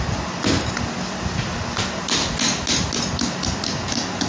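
Hands slapping and pressing risen yeast dough to knock the air out of it: a sharp slap about half a second in, then a quick, uneven run of smaller slaps and squishy clicks from about two seconds on.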